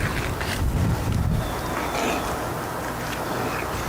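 Fillet knife sliding between a striped bass fillet and its skin on a cleaning board: faint, short scraping strokes, mostly in the first half.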